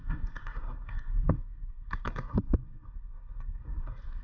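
Paintball marker shots: a few scattered pops, then a quick string of about five a little past two seconds in.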